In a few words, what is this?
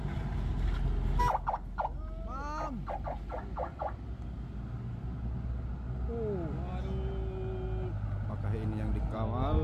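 truck engine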